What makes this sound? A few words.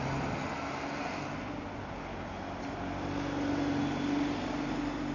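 bus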